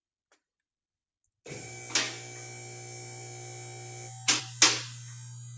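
Two-post car lift's electric hydraulic pump motor starting about one and a half seconds in and running with a steady hum as it raises the car. Three sharp clacks ring out along the way, typical of the lift's safety latches dropping in as it climbs.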